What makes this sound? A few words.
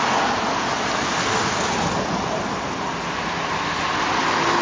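car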